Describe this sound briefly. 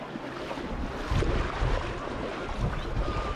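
Bare feet wading and splashing through shallow sea water.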